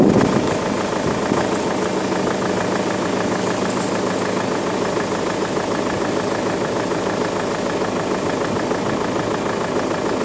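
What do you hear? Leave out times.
A steady engine running at idle, even throughout.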